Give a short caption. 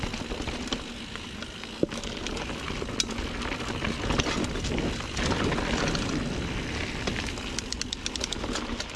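Wind rumbling over an action camera's microphone as a Norco Sight A2 mountain bike rides a rough trail, with tyre noise and many sharp clicks and rattles from the bike.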